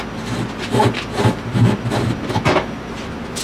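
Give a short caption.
Knocks and clatter of a ratchet strap and its hooks being handled and rigged.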